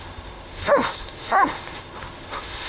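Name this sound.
dog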